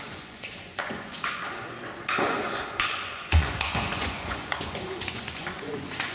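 Celluloid-type table tennis ball clicking off bats and the table during a rally, one sharp hit every second or so, with a short ring after each hit from the hall. A dull low thud about three and a half seconds in is the loudest sound.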